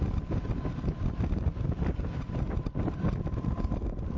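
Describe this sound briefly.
Wind buffeting the microphone aboard an open fishing boat on choppy water: a heavy, uneven low rumble that keeps rising and falling, with a thin steady whine underneath.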